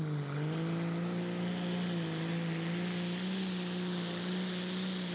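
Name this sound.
tractor engine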